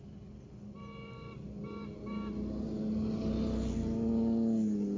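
A horn toots three times, one longer toot then two short ones, between about a half and two seconds in. Then motorcycles approach and pass, their engines getting louder to a peak near the end and dropping slightly in pitch as they go by.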